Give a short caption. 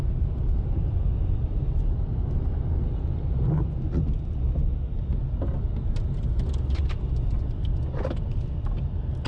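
Ford F-350's 6.7-litre Power Stroke turbodiesel V8 running as the truck drives through snow, a steady low rumble with scattered knocks and clunks.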